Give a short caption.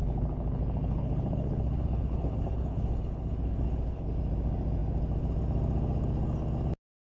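Motorcycle engine running steadily at a road cruise, heard from the rider's own bike.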